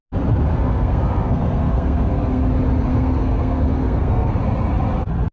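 Road noise inside a car travelling at freeway speed: a steady low rumble of tyres and engine with a faint hum. It drops out briefly twice, just after the start and near the end.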